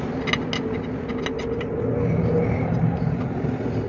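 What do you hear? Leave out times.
A plastic spatula scraping and tapping against a china plate in a run of sharp clicks while the halva is pressed flat.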